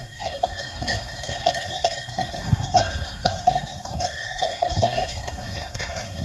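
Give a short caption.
Cattle bells (cencerros) on the cows' collars clanking irregularly and continuously as the cows and calves shift about.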